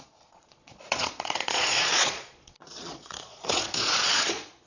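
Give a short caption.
Packing tape being ripped off the plastic-wrapped front of a 3D printer.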